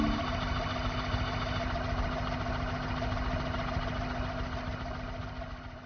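The final sustained keyboard chord dies away in the first half-second, leaving a faint hiss with a low steady hum that fades out to silence at the very end.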